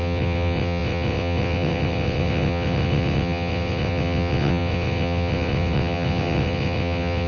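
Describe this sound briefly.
Vacuum cleaner running steadily at full power, loud and very close to the microphone, which is mounted on the vacuum itself: a steady motor hum with a constant whine over it.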